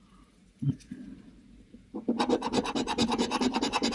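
Coin scraping the latex coating off a paper scratch card in rapid back-and-forth strokes, starting about halfway through after a single light knock.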